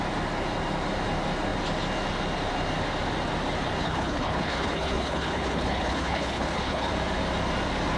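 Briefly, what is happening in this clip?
2000 Mack DM690 concrete mixer truck's diesel engine idling steadily.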